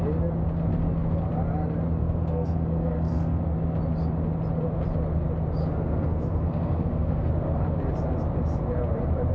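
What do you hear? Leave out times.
Coach bus cruising on a highway, heard from the driver's cab: steady engine drone and road rumble.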